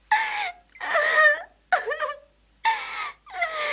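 A small pet animal whimpering: a run of five short, high whines about a second apart, each wavering in pitch.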